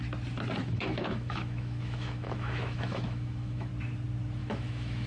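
Hard plastic clicks and knocks as an infant car seat carrier is unlatched and lifted off its base, with the sharpest knock near the end, over a steady low hum.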